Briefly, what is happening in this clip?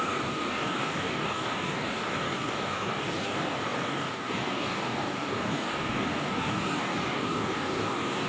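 Rushing water of a rocky river's rapids, a loud steady roar close to the microphone.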